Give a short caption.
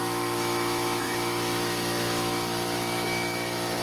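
A steady mechanical hum at several fixed pitches, with a low even pulsing underneath, running unchanged throughout.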